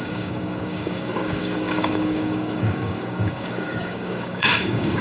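A metal fork clinks sharply once against a glass plate about four and a half seconds in, the loudest sound, over a steady high-pitched trill like a cricket's.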